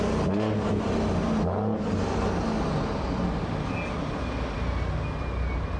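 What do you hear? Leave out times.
Heavy trucks rolling slowly past in queued traffic, their diesel engines running with a deep, steady note.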